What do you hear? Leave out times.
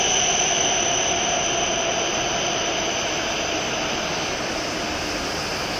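E7-series Shinkansen train pulling into the platform and slowing.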